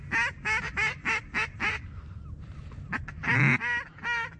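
Mallard quacking: a quick, even run of about six quacks, about three a second, then a short pause and a few longer, louder quacks near the end.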